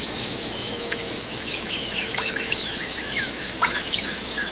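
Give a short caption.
A steady, high insect chorus of crickets or similar insects.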